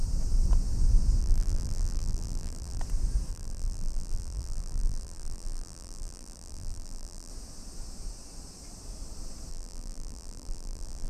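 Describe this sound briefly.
A chorus of summer cicadas, a steady high-pitched shrill drone.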